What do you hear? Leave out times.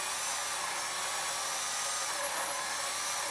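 Electric chainsaw mounted in a Granberg Alaskan chainsaw mill, ripping lengthwise through a cherry log: a steady high motor whine with chain noise.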